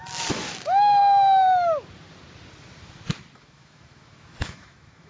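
Fireworks going off: a rising whoosh, then a loud whistle held for about a second, followed by three sharp bangs spread over the next few seconds.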